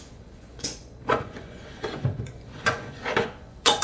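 Light, irregular clicks and knocks, about seven in all, as a washing machine's transmission is worked loose and slid out of its mounting.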